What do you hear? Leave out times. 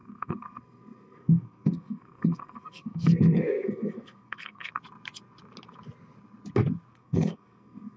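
Scattered small clicks, taps and scrapes of hands handling painting tools and a miniature at a desk.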